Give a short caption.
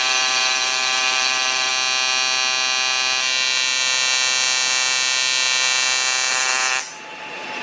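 AC TIG welding arc on aluminum from an ESAB Rebel 205ic.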